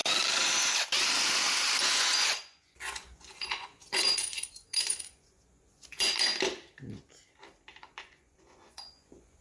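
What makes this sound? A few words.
power tool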